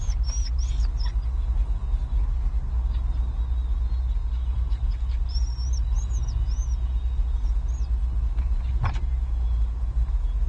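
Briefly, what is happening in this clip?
Steady low rumble of a car's engine and road noise heard inside the cabin while driving.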